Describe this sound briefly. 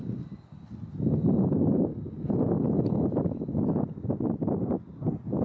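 Gusty wind buffeting the microphone, with the propeller whine of a small electric RC model plane in flight.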